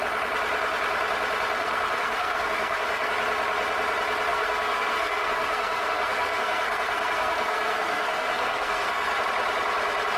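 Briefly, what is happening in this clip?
Tractor engine idling steadily.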